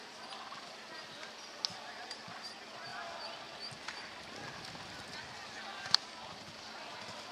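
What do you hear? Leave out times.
Showground background of indistinct voices, with no words that can be made out.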